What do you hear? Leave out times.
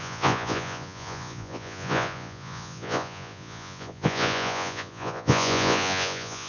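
Red dirt clumps crumbled by hand and let fall back into a tub: grainy, crunchy breaking with sharp little cracks, and sandy hiss each time a handful of grains pours down.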